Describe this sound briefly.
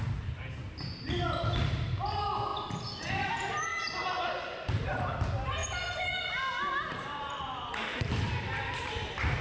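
Volleyball rally in a large gym.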